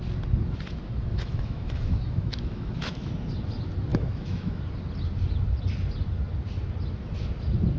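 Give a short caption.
Wind rumbling on the microphone, with scattered clicks and knocks of footsteps on a dirt and gravel lot.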